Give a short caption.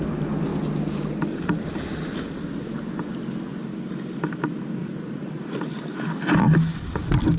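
Steady low hiss of wind and water with a few faint taps.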